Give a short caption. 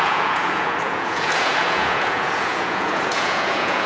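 Ice hockey play on the rink: skates scraping the ice in swells of hiss, with several sharp clicks and thuds of sticks and puck.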